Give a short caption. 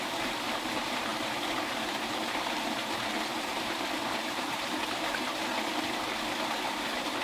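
Water running steadily.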